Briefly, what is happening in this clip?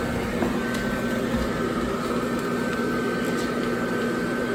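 Built-in blower fan of a Gemmy airblown yard inflatable running steadily with a hum, blowing air into the nylon figure as it inflates.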